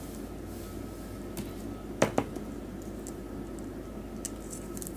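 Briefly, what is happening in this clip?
A handful of short, sharp metallic clicks as a small jighead with a swivel and spinner blade and a pair of pliers are handled on a tabletop, the loudest a quick double click. A steady low hum runs underneath.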